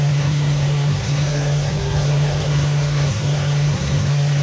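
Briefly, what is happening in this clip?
The 520-SC Snow Chucker's engine, exhausting through a vertical stack, running at a steady speed while the machine is driven, with an even low hum that does not rise or fall.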